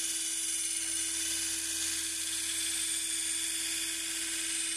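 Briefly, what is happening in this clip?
Sealey belt/disc sander grinding the edge of a steel lawn mower blade on its sanding belt: a steady high hiss of abrasion over a steady motor hum.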